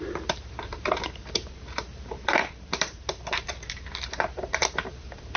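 Irregular small plastic clicks and taps as the plastic swivel mount of a Sunforce solar motion light is fitted back together by hand, with a couple of sharper clicks about halfway through.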